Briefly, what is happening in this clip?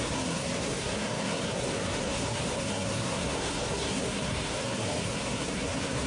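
Muddy floodwater of a swollen river rushing and churning around tree trunks and brush, a steady, unbroken rushing noise.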